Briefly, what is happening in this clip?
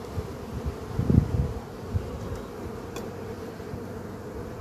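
Honeybees humming steadily around an open hive.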